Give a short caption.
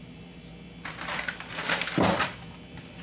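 Plastic zip-lock bag and plastic sheet crinkling and rustling as frozen kebab patties are peeled off and put into the bag.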